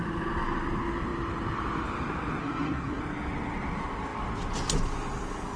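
A steady low engine hum with wind and water noise, and a brief swish about four and a half seconds in as a fishing rod is cast.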